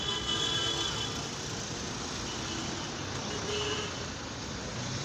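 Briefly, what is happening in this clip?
Steady road traffic noise.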